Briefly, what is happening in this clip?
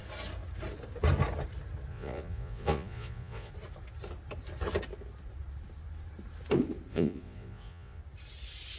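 A plastic cooler being handled and tipped, giving five sharp knocks over a steady low rumble.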